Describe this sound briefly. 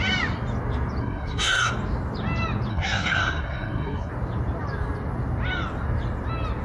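A flock of birds giving many short, arching calls, some overlapping, over a steady low rumble.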